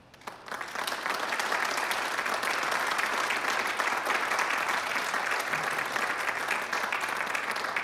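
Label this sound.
audience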